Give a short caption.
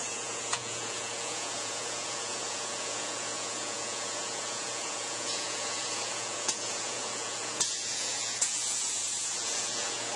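Busellato Jet Optima S2 CNC woodworking machining centre running: a steady mechanical hum and whine with several constant tones, broken by occasional sharp clicks as the panel is clamped on the suction pods and the working head moves into position.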